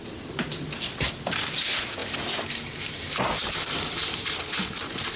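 Gloved hands wiping antique gel stain onto a leather knife sheath with a paper towel: irregular rustling and scuffing, with a louder knock about three and a half seconds in.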